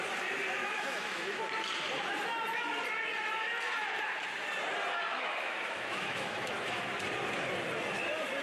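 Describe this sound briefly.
Ice hockey arena game sound: a hall full of crowd voices, with sharp clicks and knocks from sticks, puck and boards.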